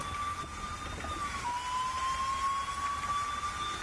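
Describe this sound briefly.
Emergency-vehicle siren wailing.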